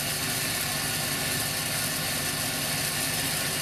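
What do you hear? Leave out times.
Electric arc discharging from an electrode tip into salted water, giving a continuous rapid crackle that stays steady in level throughout.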